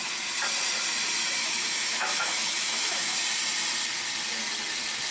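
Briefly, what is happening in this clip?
Steam locomotive letting off steam: a steady, even hiss.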